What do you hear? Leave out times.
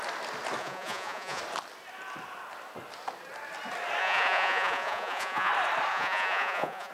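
A badminton rally.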